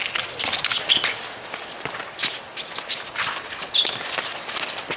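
Sneakers scuffing and tapping on a concrete rink as players run, with occasional knocks of a soccer ball being kicked; the sharpest knock comes near the end.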